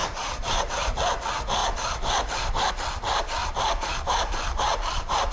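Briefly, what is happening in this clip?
Tenon saw cutting across a small piece of timber held on a bench hook, in quick, even back-and-forth strokes.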